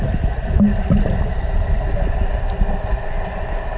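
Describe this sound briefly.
Low, steady underwater rumble of water moving against a camera's waterproof housing.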